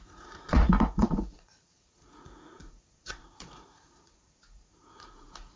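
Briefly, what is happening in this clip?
A carving knife slicing shavings from a fresh green-wood spoon blank, cutting through where a knot runs through the wood: mostly quiet, with soft cuts and a few sharp clicks.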